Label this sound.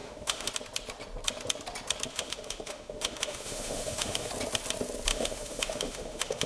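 shower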